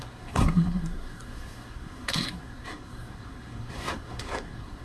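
Small parts being handled and set down on a tabletop cutting mat: a sharp knock about half a second in, another a little after two seconds, and a few lighter clicks near the end, over a faint steady high whine.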